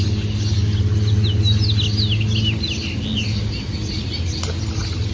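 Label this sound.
bird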